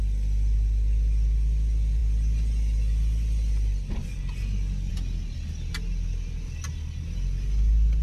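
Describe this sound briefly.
An off-road 4x4 running on a rough dirt track, heard from inside the cab as a heavy, steady low rumble.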